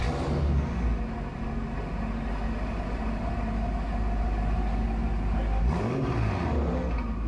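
BMW M5 F10's twin-turbo V8 running through an Akrapovic exhaust just after a cold start. It idles steadily, with a brief rev blip about six seconds in that rises and falls back.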